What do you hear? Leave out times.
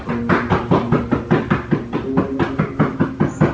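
Hands patting and tapping the body through clothing as Qigong self-massage.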